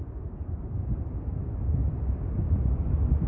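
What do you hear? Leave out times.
Boeing F-15QA fighter's twin jet engines rumbling during a flying display.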